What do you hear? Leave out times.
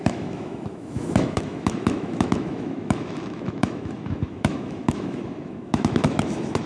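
Fireworks going off: irregular sharp bangs and pops, often several in quick succession.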